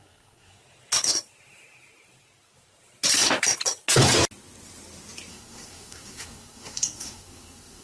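A cat scrambling about in a low wooden cupboard: a brief clatter, then about two seconds later a rattling clatter and a heavy thump, the loudest sound. Faint room noise with a few small ticks follows.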